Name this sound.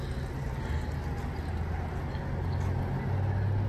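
ambient rumble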